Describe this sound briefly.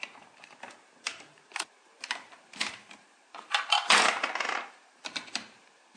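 Large plastic building bricks being handled and pressed together: irregular sharp clicks and clacks, with a couple of longer clattering stretches.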